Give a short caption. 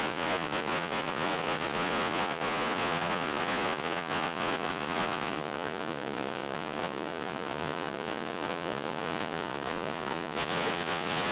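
Fast-flowing rocky stream rushing over and between boulders, a steady, unbroken rush of water.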